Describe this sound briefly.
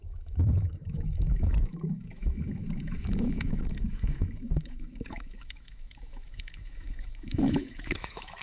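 Muffled underwater sound of water churning and bubbling around a GoPro Hero4's waterproof housing, a heavy low rumble that surges unevenly with the swimmer's movements. Several sharper splashes and clicks cut through it.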